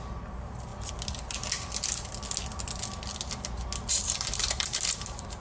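Foil wrapper of a Pokémon trading-card booster pack crinkling as it is picked up and handled, a dense run of small sharp crackles from about half a second in.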